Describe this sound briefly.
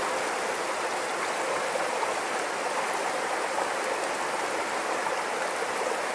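Shallow creek running over a bed of stones and pebbles: a steady rushing trickle.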